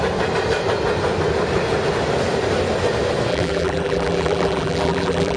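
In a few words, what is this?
freight train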